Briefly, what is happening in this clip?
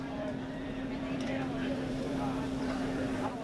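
Busy restaurant ambience: many overlapping voices over a steady low hum, with a few sharp clinks.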